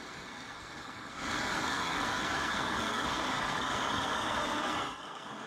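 Steady rushing hiss of gas flow from a three-chamber hybrid rocket test rig. It surges much louder about a second in, holds for nearly four seconds, then drops back to a lower hiss.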